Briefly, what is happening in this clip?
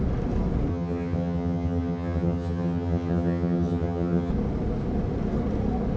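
Steady low drone of an airport passenger bus running, heard from inside its cabin, with faint talk among the passengers.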